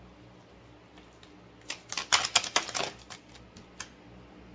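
A deck of oracle cards being shuffled: a quick run of sharp clicks about two seconds in, lasting about a second, then one more click.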